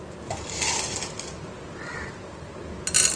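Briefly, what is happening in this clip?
Black peppercorns dropped into an aluminium pot, the small hard grains clicking on the metal bottom in a few short bursts.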